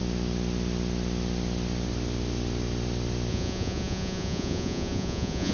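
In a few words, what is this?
tape hiss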